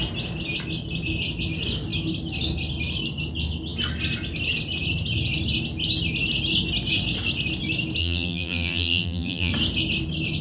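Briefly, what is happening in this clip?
A flock of chicken chicks peeping all together, many high peeps overlapping without a break.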